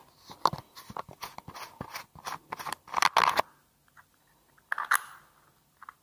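A quick, irregular run of sharp clicks, knocks and rustles for about four seconds, then a few scattered clicks: close handling noise.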